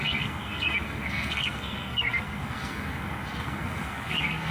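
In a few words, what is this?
bird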